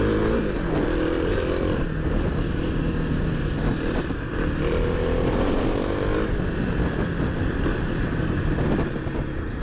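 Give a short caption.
Kawasaki KLX300's single-cylinder four-stroke engine running under way, its pitch rising and falling again and again as the rider accelerates, shifts gears and eases off.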